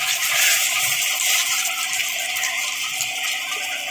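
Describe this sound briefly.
Hot oil sizzling steadily around bread rolls frying in a kadai.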